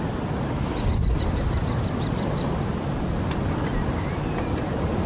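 Wind rumbling on the microphone, gusting about a second in. Over it, a small bird gives a quick series of about ten high, evenly spaced chirps.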